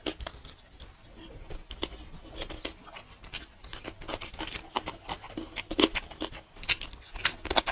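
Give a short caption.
Close-miked eating by hand: fingers squishing rice through green chilli chicken gravy and sambal, with wet chewing and lip smacks, making an irregular stream of small clicks and squelches.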